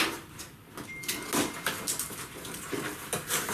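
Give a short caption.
Cardboard laptop box being handled and unpacked on a glass-topped table: irregular scraping and rustling with scattered knocks and taps as the box is moved, set down and opened.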